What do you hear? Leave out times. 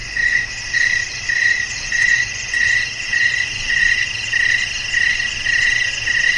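Summer chorus of calling insects.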